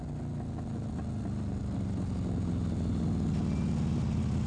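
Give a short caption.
Motorcycle engine running at a steady cruising speed, broken by a few abrupt cuts.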